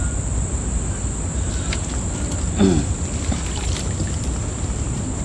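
Steady high-pitched chorus of insects at a pond's edge, with a short low sound about two and a half seconds in and a brief splash of water near the end as a wire keepnet is lowered into the pond.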